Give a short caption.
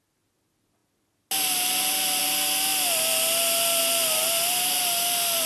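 Right-angle air die grinder with a small abrasive disc grinding the overlapping sheet steel of a fuel tank's weld seam back to a butt joint.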